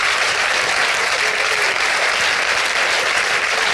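Church congregation applauding, a dense, steady clapping.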